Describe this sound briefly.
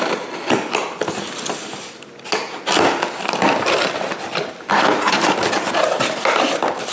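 A knife slitting the packing tape on a cardboard shipping box, with scratching and scattered clicks as the flaps are worked open.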